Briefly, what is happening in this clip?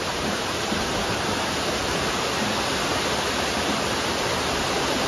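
Steady rain, an even hiss of falling raindrops.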